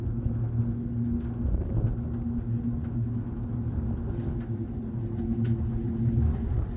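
Aerial cable car heard from inside the cabin: a steady low rumble with a held low hum, and a few faint clicks about halfway through as the car passes a support tower.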